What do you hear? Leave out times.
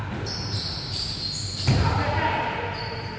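A basketball bouncing and being dribbled on an indoor gym court in a pickup game, sharp thuds at uneven intervals.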